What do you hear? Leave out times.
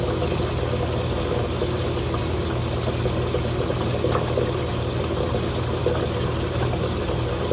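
Steady water flow and low pump hum from a marine aquarium's circulation and filtration, running without change.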